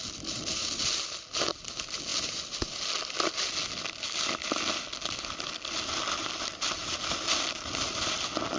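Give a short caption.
Waterfall spray and falling water drenching the camera from an open boat beneath the falls.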